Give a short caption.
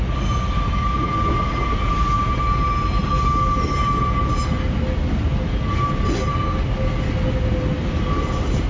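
Freightliner Class 66 diesel locomotive, with its two-stroke V12 engine, passing close by with a train of container flat wagons.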